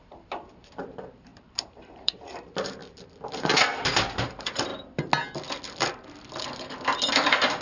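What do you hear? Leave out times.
Steel tie-down chains clanking and rattling as they are dragged across the trailer deck and dropped into a steel chain box.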